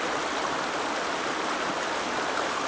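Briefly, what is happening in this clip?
Gentle river stream flowing: a steady, even rush of running water.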